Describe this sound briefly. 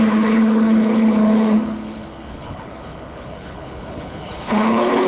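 Union Pacific Big Boy 4014's steam whistle blowing long, steady blasts with a chord-like tone.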